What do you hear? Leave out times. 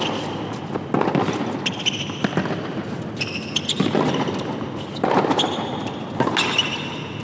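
Tennis rallies on a hard court.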